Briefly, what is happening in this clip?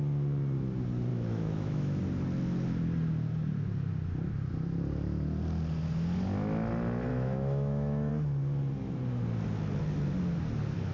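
Small motorcycle engine, heard from on board, revving up and down as the bike laps a tight track.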